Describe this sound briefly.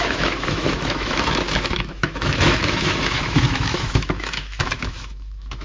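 Packaging being unwrapped by hand.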